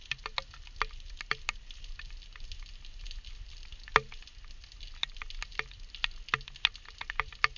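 Rain falling: a steady hiss with many irregular raindrop taps, some of them sharp and close.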